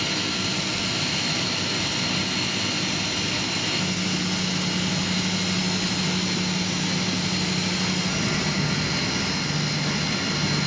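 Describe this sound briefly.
Boeing 747-8F nose cargo door opening, driven by its small electric motor and two screw jacks: a steady mechanical hum with a low tone that shifts pitch a few times, over steady aircraft apron machinery noise.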